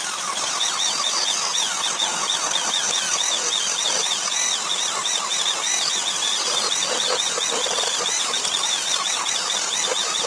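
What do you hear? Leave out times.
Corded electric drill serving as the headstock of a homemade wood lathe, running steadily with a high motor whine that wavers as a chisel cuts the spinning wooden blank.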